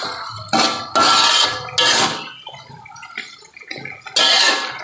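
Metal spatula scraping and knocking against a steel wok, stirring chicken feet in a wet chili sauce: a run of short scrapes with some metallic ringing, a pause, then one more scrape near the end.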